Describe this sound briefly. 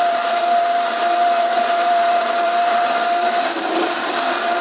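Band saw running and cutting a thin aluminium plate: a steady motor whine under the continuous noise of the blade through the metal.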